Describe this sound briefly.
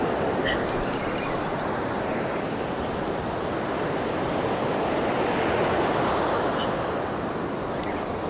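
Ocean surf breaking and washing up the beach.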